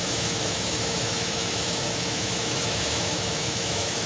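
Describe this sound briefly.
130 W CO2 laser cutting machine running while it cuts a pattern in a wooden sheet: a steady rush of air from its fans and air-assist, with a steady hum.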